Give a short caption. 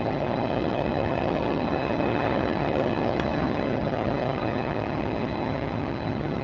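Boeing 747 freighter's jet engines running steadily with a high whine while it holds on the runway. Later on, the whine rises in pitch and the rush grows a little louder as the engines spool up for the takeoff roll.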